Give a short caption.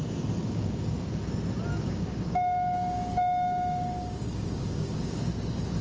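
Steady low rumble of a jet airliner's cabin during descent.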